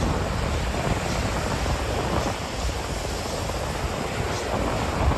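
Wind rushing over the microphone: a steady, even rumbling hiss with no distinct events.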